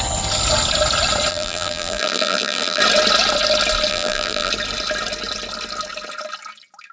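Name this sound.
toilet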